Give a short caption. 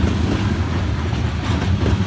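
Freight train's coal hopper cars rolling past at close range: a steady rumble of steel wheels on rail with repeated knocks as wheels cross rail joints.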